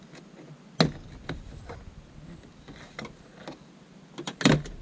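Plastic retaining clips of a Jeep Grand Cherokee's inside door trim panel popping loose as the panel is pried off the door: two loud sharp snaps, about a second in and near the end, with lighter clicks and rattles between.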